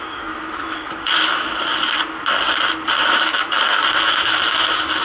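Electric arc welding on steel: the arc strikes about a second in with a sudden crackling sizzle, cuts out briefly a few times, then burns steadily. A low steady hum runs underneath throughout.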